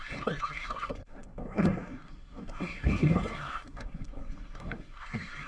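Choppy water slapping against the hull of a small aluminium boat, with wind rumbling on the microphone and a few knocks.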